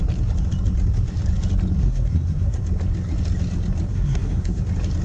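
Small outboard motor running steadily at low trolling speed, a continuous low rumble, with faint scattered clicks over it.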